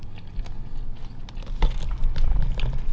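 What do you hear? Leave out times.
A person biting into and chewing a chicken wing close to the microphone.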